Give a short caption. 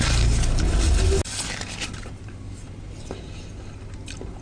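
Close-miked eating: crunchy bites and chewing of raw onion and green chilli from the salad and of stuffed kulcha bread, with wet mouth sounds.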